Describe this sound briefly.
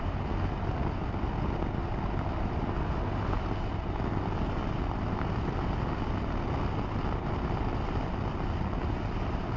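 Wind rushing over the rider's microphone, over the engine and road noise of a KTM 390 Adventure single-cylinder motorcycle cruising at a steady speed.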